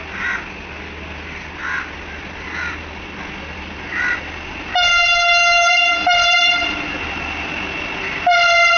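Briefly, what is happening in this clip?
Vande Bharat Express electric train pulling slowly into a platform, its low rumble running steadily.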